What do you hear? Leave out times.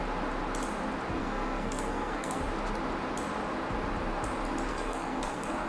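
Scattered computer mouse clicks and keyboard taps over a steady low hiss and hum.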